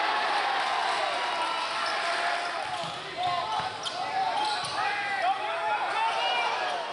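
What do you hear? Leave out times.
Live game sound of a basketball game on a hardwood gym floor: the ball bouncing, sneakers squeaking in short gliding chirps, and players' and spectators' voices echoing in the large hall.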